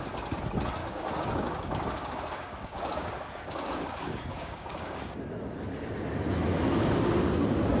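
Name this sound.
roller coaster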